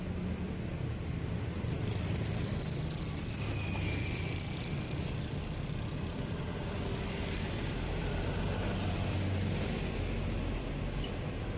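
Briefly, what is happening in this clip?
Steady low engine drone of road rollers compacting fresh asphalt, mixed with passing road traffic and motorcycles.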